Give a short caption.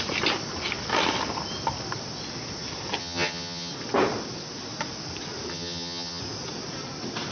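Steady high-pitched insect chorus.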